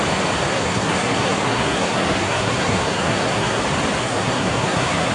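Shallow, rocky river rushing steadily over boulders and rapids.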